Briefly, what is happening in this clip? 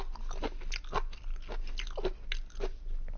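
Close-miked chewing of tobiko (flying fish roe) on crisp raw onion slices: a continuous run of sharp crunches and small crackles as the roe pops and the onion breaks between the teeth.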